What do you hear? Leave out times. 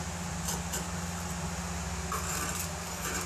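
A metal spatula scraping and tapping against a clay pan as rice cakes are shifted and turned, in scattered short scrapes and clicks.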